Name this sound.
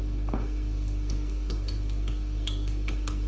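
seed handling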